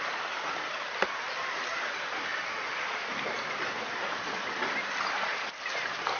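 Steady, even hiss of background crowd noise in a large sports hall, sped up fourfold, with a few sharp clicks, the loudest about a second in.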